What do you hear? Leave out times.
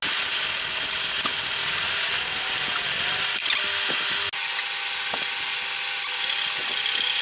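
Cleaning the rusted cast-iron table of an RF-30 mill drill. First an abrasive pad rubs back and forth over the wet metal. After a cut come quieter working sounds with a few sharp clicks.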